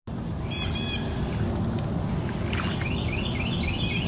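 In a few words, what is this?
insects and birds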